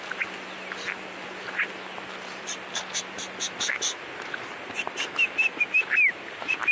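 Birds chirping: scattered short high chirps, then from about five seconds in a quick run of high whistled notes, twice ending in a falling note.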